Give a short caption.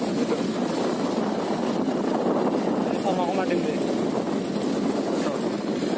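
Motorcycle engine running steadily while riding, mixed with road and wind noise.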